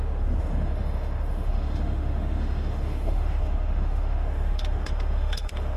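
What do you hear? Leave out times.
A 75-ton rotator tow truck's diesel engine runs steadily at close range, a constant low rumble.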